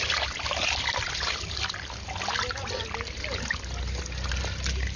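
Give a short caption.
Hands digging and scooping in soft, waterlogged mud: irregular wet squelches and splats with water trickling, over a steady low rumble.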